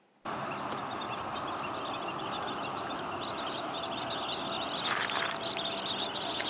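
Flock of American avocets and dowitchers in flight, many short high calls overlapping into a constant chatter over a steady rush of background noise. It starts after a half-second gap and grows louder about four and a half seconds in.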